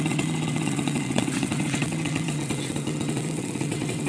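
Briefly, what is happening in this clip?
Small two-stroke petrol grass trimmer engine idling steadily, with the cutting head at rest.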